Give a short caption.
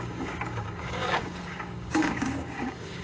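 Scraping and rustling handling noises.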